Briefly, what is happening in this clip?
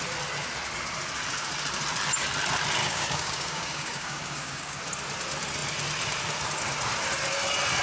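LEGO 12-volt electric train (set 7740) running on its track: motor hum and wheels clattering over the rails, swelling and fading in loudness.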